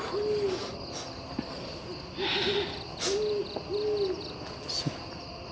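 An owl hooting: short, even hoo notes, some single and some in quick runs of two or three, over steady insect chirping.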